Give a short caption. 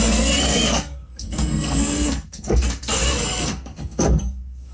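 Cordless drill with a T25 Torx bit working a screw at a drywall shelf bracket.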